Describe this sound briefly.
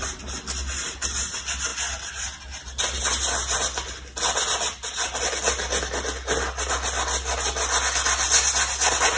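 Paintbrush loaded with oil paint stroking and scrubbing across a canvas: a rough, brushy rubbing that comes and goes with the strokes, with short pauses between passes.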